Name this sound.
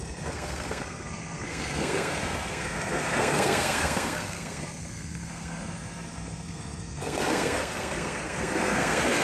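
sea waves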